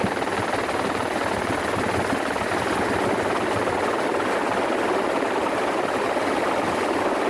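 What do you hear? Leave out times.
Helicopter rotor and engine noise, a steady dense chopping with a faint high whine above it.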